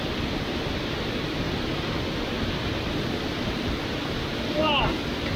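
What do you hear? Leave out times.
Waterfall pouring into a plunge pool: a steady, even rush of falling water.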